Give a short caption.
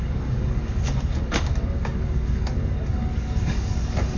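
Inside a moving city bus: a steady low rumble of engine and road, with scattered sharp clicks and rattles a few times.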